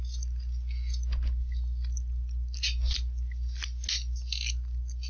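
A person chewing a piece of pecan, faint, with two short sharp crunches about two and a half and three and a half seconds in.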